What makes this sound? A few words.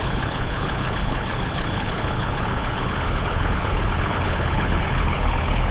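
vehicle engine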